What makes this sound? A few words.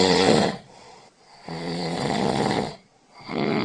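human voice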